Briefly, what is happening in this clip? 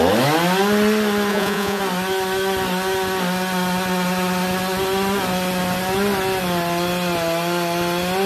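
Chainsaw mounted in an Alaskan chainsaw mill, ripping a slab off a mulberry log at full throttle.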